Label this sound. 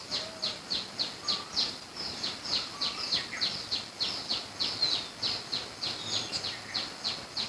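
animal call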